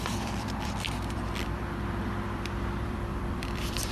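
Pages of a book being handled and turned: a few light paper ticks, the sharpest about a second in, and a short rustle near the end, over a steady low hum.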